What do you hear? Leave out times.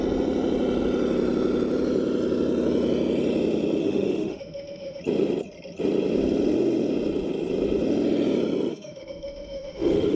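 Simulated V8 engine sound played by a Reely sound module's speaker aboard a 1:10 Traxxas TRX-4 Ford Bronco RC crawler.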